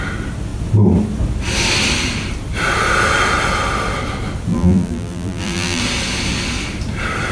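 A man breathing deliberately loudly in slow, full abdominal-and-chest breaths, with long hissing inhales and exhales alternating about every second or two. Each movement of the Wing Chun form is paced to the breath. A brief low sound comes twice between breaths.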